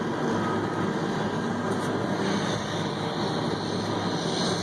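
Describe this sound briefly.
Haul truck's diesel engine running steadily, heard from inside the cab.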